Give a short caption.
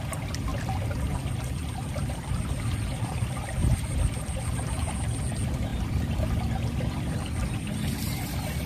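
Steady running and trickling water in a flooded irrigation ditch.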